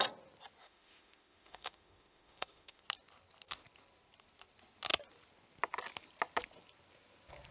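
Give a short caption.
Kitchen shears snipping through a salmon's fins: a series of sharp snips and clicks, some single, some in quick clusters.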